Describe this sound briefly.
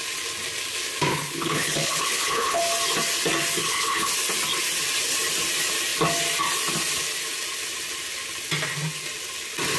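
Vegetables and spices sizzling in hot oil in an aluminium pressure cooker pot, stirred with a spatula that knocks and scrapes against the metal.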